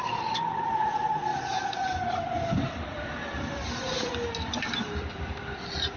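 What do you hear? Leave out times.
E231-1000 series electric train's inverter and traction motors whining in several tones that fall steadily in pitch as the train brakes into a station, heard from inside the car. The whine fades out as the train comes to a stop.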